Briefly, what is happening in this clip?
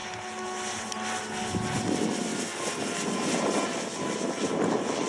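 Electric-powered RC Cessna 336 Skymaster model flying past overhead: a steady motor and propeller whine.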